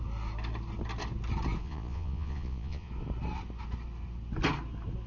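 Diesel engines of a tractor and a JCB backhoe loader running steadily, with scattered knocks as the backhoe works the soil and one sharp, loud clank about four seconds in.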